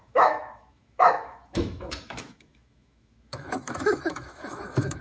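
Boxer dog barking a few times in quick succession, each bark short and dying away, followed by a few quick knocks. About three seconds in, a steady rustling noise takes over.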